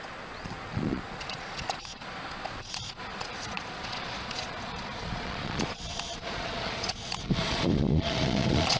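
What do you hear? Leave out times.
A Renfe Talgo train passing close by at speed.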